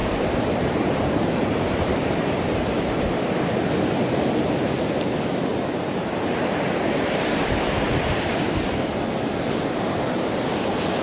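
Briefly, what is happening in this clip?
Black Sea surf breaking and washing up a sandy beach in a steady rush. The hiss swells now and then as a sheet of foam runs up the sand.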